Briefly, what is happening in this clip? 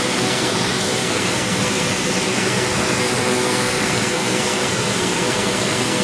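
Steady hiss with a faint hum underneath, even throughout, with no distinct events.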